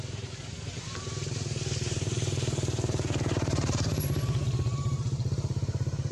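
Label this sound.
engine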